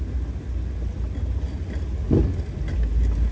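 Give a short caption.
Jeep Wrangler TJ engine running at crawling speed as it drives through a shallow creek, with a steady low rumble and the noise of water and tyres.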